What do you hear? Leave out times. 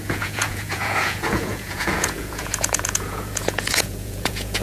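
Steady low electrical hum from the aquarium's equipment.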